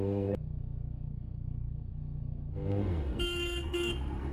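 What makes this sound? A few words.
motorcycle engine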